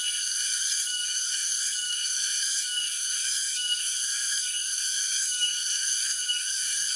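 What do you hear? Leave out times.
Chorus of insects in the surrounding forest.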